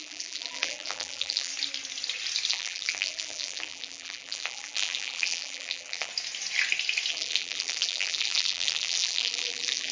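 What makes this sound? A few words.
frying oil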